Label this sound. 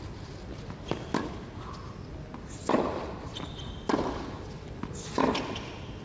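tennis ball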